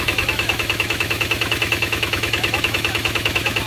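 Small single-cylinder diesel engine of a walking paddy tractor idling steadily, a rapid even beat with a low hum beneath it.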